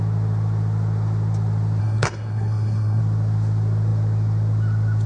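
A steady low mechanical hum, with one sharp knock a little over one and a half seconds in and a short run of high chirps near the end.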